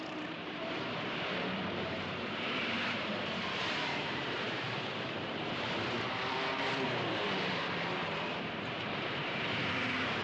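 Dense city traffic: a steady stream of cars passing close by, their engines and tyres swelling as each goes past. The traffic is loudest about two and a half to three and a half seconds in and again near the end.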